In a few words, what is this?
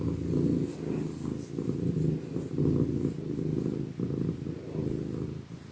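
cat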